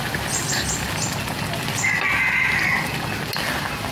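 A chicken clucking for about a second, starting about two seconds in, with a single sharp metal clink of a utensil against the plate or wok near the end.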